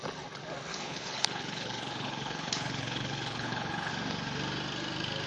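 A steady, even motor hum that sets in about a second in, with a few sharp clicks over it.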